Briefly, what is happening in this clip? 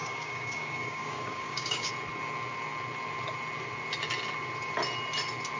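KitchenAid stand mixer running steadily at speed, its motor humming with a high whine as the whisk whips Italian meringue.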